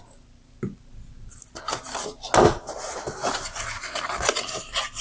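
Stiff cardstock rustling and crinkling as it is handled and folded, with one sharp knock about two and a half seconds in, the loudest sound.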